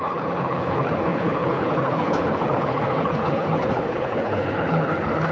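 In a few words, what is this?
model locomotive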